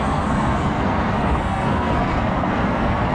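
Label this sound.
ambient noise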